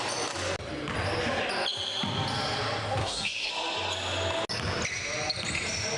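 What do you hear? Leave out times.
Live sound of an indoor basketball game: a basketball bouncing on a hardwood gym floor, with players' voices calling out indistinctly, echoing in a large gymnasium.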